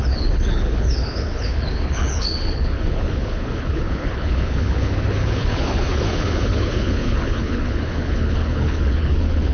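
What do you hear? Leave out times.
City street ambience: a steady low rumble of road traffic.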